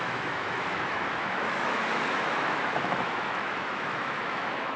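Steady rushing noise of road traffic, easing off a little near the end.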